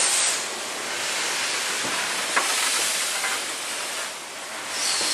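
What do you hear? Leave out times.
East Broad Top steam locomotive venting steam: a loud, continuous hissing that swells and fades.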